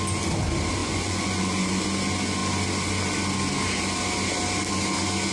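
Refrigeration condensing units, compressors with their fans, running with a steady hum.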